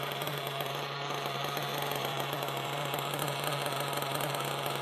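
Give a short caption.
AGAMA A215 1/8-scale nitro buggy's glow engine idling steadily while the car stands still, with a high, buzzing two-stroke note that swells slightly in loudness now and then.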